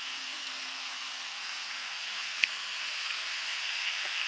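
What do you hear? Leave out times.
Diluted muriatic acid fizzing steadily as it dissolves the calcite around a tremolite cluster, a fine hiss of carbon-dioxide bubbles that grows slowly louder.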